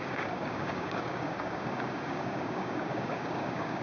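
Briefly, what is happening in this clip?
Shallow, rocky mountain river rushing steadily over and around boulders.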